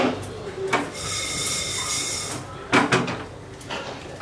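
Knocks of a metal pot and utensils on a gas stove. In the middle, moong dal is poured into the dry pot, a rushing rattle of grains lasting about a second and a half that makes the pot ring.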